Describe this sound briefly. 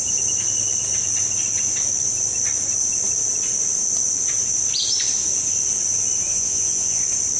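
Steady high-pitched insect chorus, like crickets trilling.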